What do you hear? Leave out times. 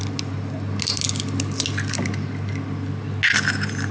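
Chicken eggshells being cracked and pulled apart by hand over a bowl.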